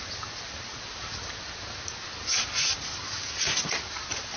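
Pokémon trading cards being handled: soft paper-like rustles and slides as cards are drawn off a stack, starting about halfway through, with a light tap near the end.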